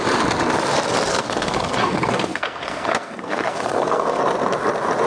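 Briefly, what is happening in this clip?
Skateboard wheels rolling over rough stone paving, a steady gritty rumble dotted with small clicks.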